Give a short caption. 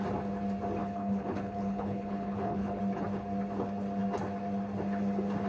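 Two front-loading washing machines, a Hotpoint Ariston and a Rainford, running a wash: a steady motor hum with many small ticks as the drums turn the laundry.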